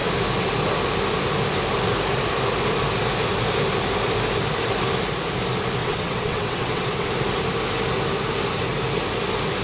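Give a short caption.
Plastic film recycling extruder line running: a steady, dense machine noise of motors and hiss.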